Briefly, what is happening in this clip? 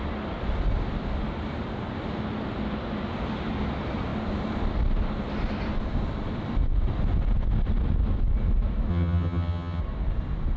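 Boeing 787 airliner's jet engines climbing away at takeoff power.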